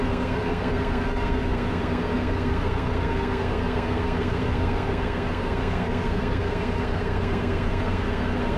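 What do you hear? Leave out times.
Steady machine whir and hum, a few fixed tones over an even hiss, typical of running fans such as a computer's or a 3D printer's.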